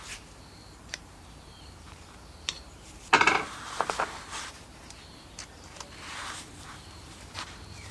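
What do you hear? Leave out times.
Small steel fittings of a foot pump's hose connector clinking and clicking against each other and a bench vise as they are handled. The sharp metal clicks are scattered.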